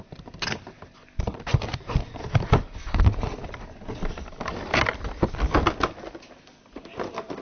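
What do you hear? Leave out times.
Cardboard toy figure box being opened at its side flap and the contents pulled out: irregular rustling, scraping and knocks of packaging handling.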